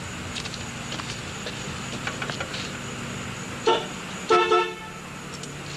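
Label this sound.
car horn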